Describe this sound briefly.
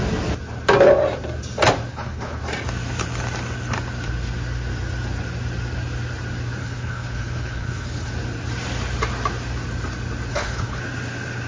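Metal pots, bowls and utensils clanking in a kitchen.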